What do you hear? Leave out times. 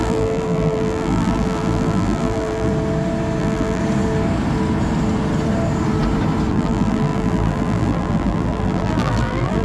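Skid steer engine running steadily under work.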